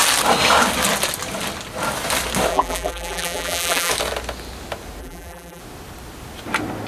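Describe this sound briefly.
Crinkling and rustling, broken by sharp clicks and knocks, as something is handled.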